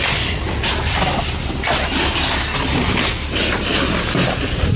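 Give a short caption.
Shovels scraping and knocking on a truck bed as a load of sand is shovelled off by hand.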